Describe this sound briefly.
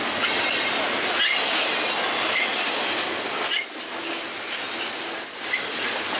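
Double-stack container cars of a BNSF freight train passing close at speed: steel wheels running on the rails in a steady loud rush, with repeated clicks and clanks.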